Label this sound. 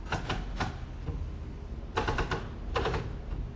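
construction work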